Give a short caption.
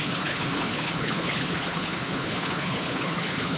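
Automatic tunnel car wash running: water spraying and brushes turning make a steady rushing noise over a low motor hum.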